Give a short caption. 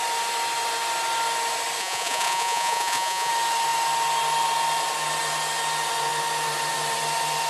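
Electric chainsaw unit of a Logosol chainsaw mill ripping lengthwise through a log: a steady motor whine over the noise of the chain cutting, the pitch sagging slightly now and then under load.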